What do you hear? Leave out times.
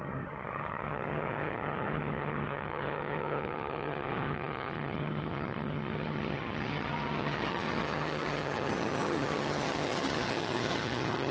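Airbus A330-300 twin-engine jet airliner on landing approach, passing low overhead with its landing gear down. The jet noise grows louder as it nears, with a swishing sweep in its tone.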